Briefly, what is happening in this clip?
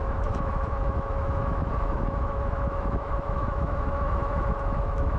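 Wallke H9 AWD e-bike's electric motors whining at a steady pitch while riding, under heavy wind buffeting on the microphone.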